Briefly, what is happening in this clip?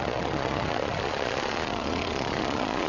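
Airbus H145 twin-engine helicopter flying close by and hovering, its rotor and turbines running steadily with a thin high whine.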